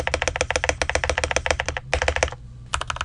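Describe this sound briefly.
Typing on a Tecware Veil 87 tenkeyless mechanical keyboard with Cherry MX Hyperglide Black linear switches.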